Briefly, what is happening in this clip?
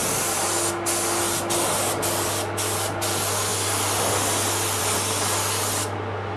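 DeVilbiss SRi Pro spray gun hissing as it lays a light dusting coat of silver paint at about 2 bar, the hiss cutting off briefly several times between passes. A steady low hum of the workshop fans runs underneath.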